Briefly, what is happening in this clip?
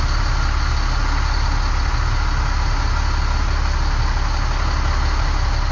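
Loud, steady engine and machinery noise in the cargo hold of a C-17 Globemaster III as a heavy military truck drives out down the rear ramp.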